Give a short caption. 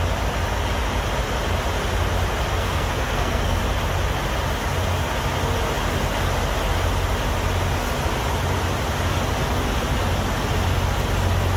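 Steady low rumble of idling diesel semi trucks.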